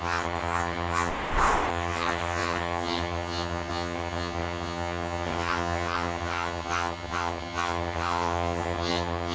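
A person doing the Pilates Hundred, breathing in short, sharp puffs about three a second, in runs with a quieter pause in the middle. This is the rhythmic percussive breathing that paces the arm pumps.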